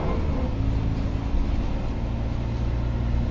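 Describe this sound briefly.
Inside an Alexander Dennis Enviro200 bus under way: a steady engine and drivetrain drone.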